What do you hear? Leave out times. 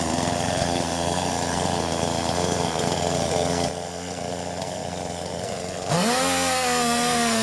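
Chainsaw cutting branches off a tree: a steady running sound.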